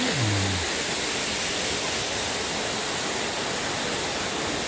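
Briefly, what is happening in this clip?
Small waterfall pouring steadily over rocks into a shallow creek: a constant, even rush of water.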